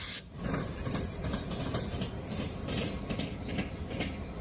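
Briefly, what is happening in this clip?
Diesel locomotives of a short freight train approaching and passing at low speed, the engine rumble growing steadily louder.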